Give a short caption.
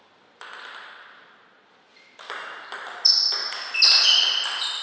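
Table tennis rally: a ball being struck by paddles and bouncing on the table.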